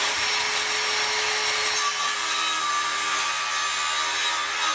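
DeWalt cordless circular saw running at full speed and cutting through a short piece of baseboard trim: a steady motor whine over the noise of the blade in the wood.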